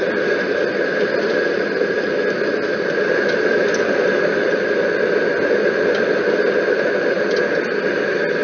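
Propane gas torch burning steadily inside a firebrick mini forge: a loud, even rushing with a thin high whistle, heating a steel chuck jaw toward cherry red for hardening. It cuts off abruptly near the end.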